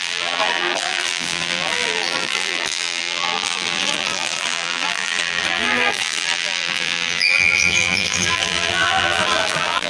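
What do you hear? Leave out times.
Ball hockey play on an indoor arena floor: sticks and the plastic ball clacking and knocking on the concrete over and over, with players and spectators shouting, echoing in the rink.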